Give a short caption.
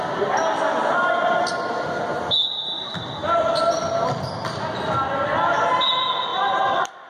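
A basketball dribbled on a hardwood gym floor.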